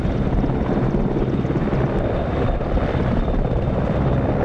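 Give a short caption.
Royal Navy Merlin (AW101) helicopter hovering close by: the three-engine turboshaft whine and main-rotor noise run loud and steady, with a thin high whine on top.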